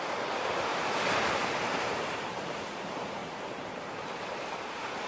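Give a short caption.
Ocean surf breaking on a rocky shore.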